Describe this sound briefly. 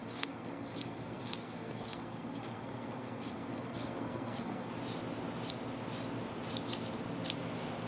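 Fine 2000-grit abrasive paper scuffing the metal arm of a fuel sending unit in short, light strokes.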